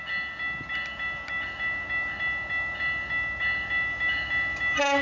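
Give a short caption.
GO Transit bi-level cab car 681 leading a push-pull train over a level crossing.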